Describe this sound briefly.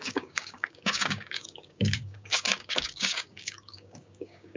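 A person chewing and biting into a Cajun-sauced seafood boil: many short, irregular mouth sounds.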